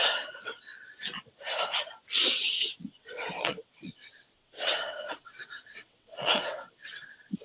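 A woman breathing hard from exertion during side-skater jumps, sharp, noisy exhalations about once a second, with a few soft thuds of her feet landing.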